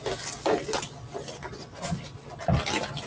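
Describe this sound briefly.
Scattered rustling and light knocking from handling things.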